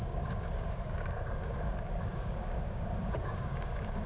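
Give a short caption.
Steady wind buffeting and road rumble on a bicycle-mounted action camera while riding, with car traffic alongside.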